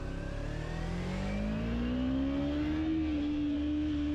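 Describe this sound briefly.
Kawasaki Ninja 300's parallel-twin engine running under way.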